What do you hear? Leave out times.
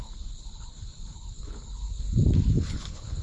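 Outdoor ambience.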